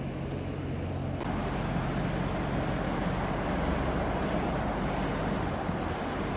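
Road traffic noise from cars passing on the road alongside: a continuous rushing hum with a low rumble. It grows a little louder about one and a half seconds in and drops again near the end.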